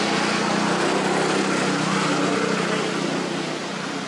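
Steady engine hum with a hiss over it, loudest about a second in and then fading.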